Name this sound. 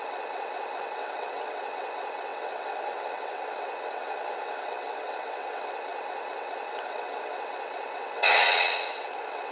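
RC truck sound unit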